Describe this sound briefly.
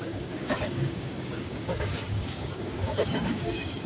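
Double-stack intermodal well cars rolling past: a steady rumble of steel wheels on rail with irregular clacks as the wheels cross rail joints.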